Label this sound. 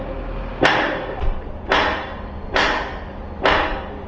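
hammer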